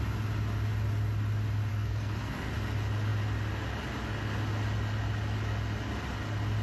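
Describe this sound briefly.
Propeller aircraft's engines and propellers heard from inside the cockpit in flight: a loud, steady drone with a strong low hum that wavers briefly a few times.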